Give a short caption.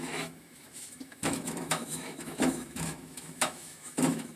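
Wooden rolling pin and hands working flatbread dough on a floured wooden board: irregular soft knocks of wood on wood, with rubbing and patting between them.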